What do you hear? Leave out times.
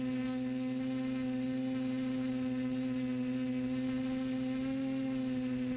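Disco Pro drone's electric motors and propellers running in flight: a loud, steady hum at one even pitch, wavering only slightly.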